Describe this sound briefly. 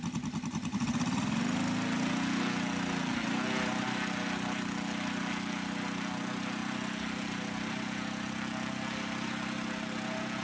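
Homemade 100cc five-cylinder radial engine, built on a Saito FG60R3, running on a test stand and turning a 26×12 wooden propeller.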